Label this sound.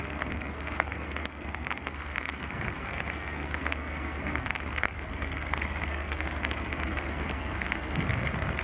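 diesel locomotive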